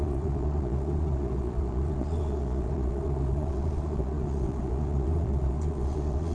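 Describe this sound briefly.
Steady low rumble of road noise inside a car cabin at motorway speed, with a few faint ticks.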